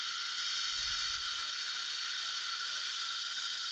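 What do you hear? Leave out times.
Dental micro-suction tip hissing steadily as it draws air and fluid around the implant opening.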